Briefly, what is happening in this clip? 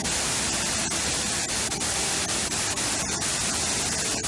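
A steady, even hiss with a low hum beneath it, broken by a few brief dropouts.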